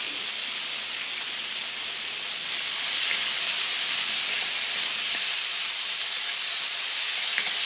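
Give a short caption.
Leftover adobo with onion, garlic and tomato sizzling in a hot oiled wok over a gas flame, stirred now and then with a spatula.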